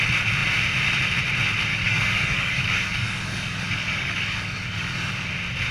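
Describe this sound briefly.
Harley-Davidson Sportster V-twin, bored out to 1250 cc, running steadily as the motorcycle is ridden, heard from the rider's seat.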